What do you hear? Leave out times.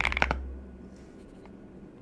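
Typing on a Qwertykeys QK75 mechanical keyboard with lubed Gazzew Black Boba U4T tactile switches on a POM plate, Owlabs stabilizers and PBT keycaps. A run of ordinary typing first.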